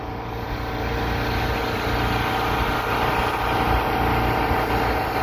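An engine running steadily, getting louder over the first few seconds and then holding level.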